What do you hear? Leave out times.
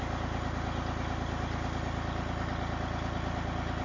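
An engine idling, its note holding steady throughout.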